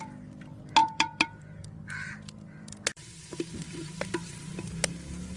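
Chopped onions frying in oil in a clay pot while being stirred: three sharp, ringing clinks of the spoon against the pot about half a second in, then steady sizzling with scattered scraping clicks from the stirring. The onions are being browned lightly in the oil.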